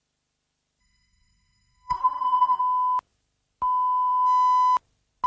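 Broadcast line-up test tone, a steady pure beep pulsed on and off. After about two seconds of silence come two beeps of a little over a second each with short gaps, and a third starts near the end.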